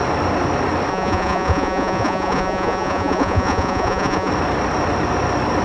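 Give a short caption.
Steady idling hum of Joso Line diesel railcars standing at the station platform.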